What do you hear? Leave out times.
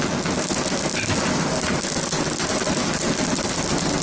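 Ghee sizzling under a bread sandwich toasting in a non-stick frying pan: a soft, steady crackle.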